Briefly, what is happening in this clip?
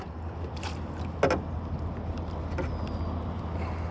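Knocks and clunks against the metal hull of a small jon boat.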